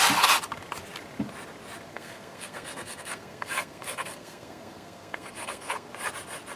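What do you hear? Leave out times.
Pencil sketching on cardboard: faint, scratchy strokes of the lead across the surface.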